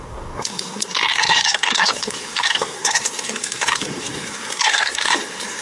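Electrical tape being pulled off the roll for wrapping wiring joints, squealing in a few short screeches, the longest a little over a second in and another about five seconds in.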